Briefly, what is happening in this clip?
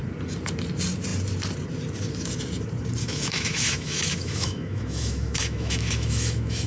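A sheet of paper being folded and creased by hand.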